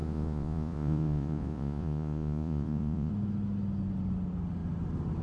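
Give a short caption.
Dodge Viper's V10 engine pulling hard around a track, heard from inside the car.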